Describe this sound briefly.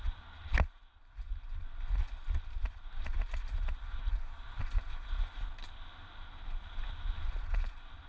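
Giant Reign 2 mountain bike descending a rough, rocky trail at speed: wind buffeting the microphone with a heavy rumble, tyres crunching over loose stones, and scattered clicks and rattles from the bike.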